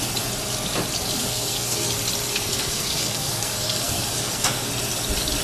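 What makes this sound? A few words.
water tap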